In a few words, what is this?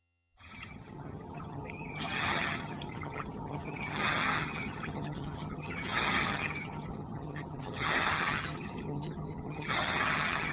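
waves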